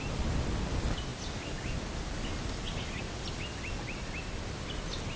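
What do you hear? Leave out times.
Small unseen birds calling in bushland: several quick runs of three to five short chirps, with a few higher rising notes between them. A steady low background noise runs underneath.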